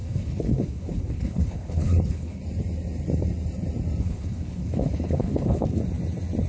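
Approaching engine of a slammed C10 pickup with a 6.0-litre LS V8 swap, heard over wind buffeting the microphone.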